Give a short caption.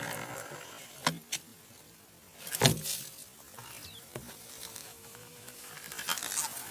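Handling noise on a rifle with a phone mounted on its scope.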